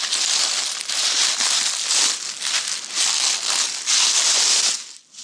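Dry crinkling, crunching rustle in repeated surges of about half a second to a second, stopping abruptly near the end.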